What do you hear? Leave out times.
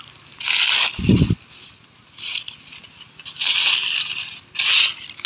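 Dry leaf litter and sandy soil crackling and crunching in about five short bursts as a hand scrapes and digs through it.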